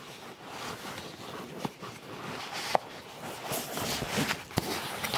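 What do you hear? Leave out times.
Close handling noise: rustling of fabric or plastic with scattered small clicks and knocks as a small camera is handled among bags.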